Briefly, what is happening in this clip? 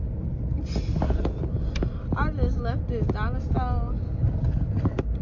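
Steady low rumble of a car cabin while driving, with a woman's voice talking over it.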